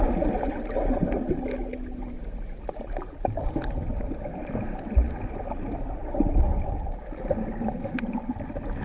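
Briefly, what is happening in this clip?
Water splashing around an action camera as it breaks the surface.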